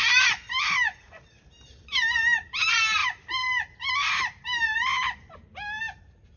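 Foxes screaming at each other in a squabble over a food bowl: a run of high, wavering screams, about two a second, three at first, then after a short pause about eight more.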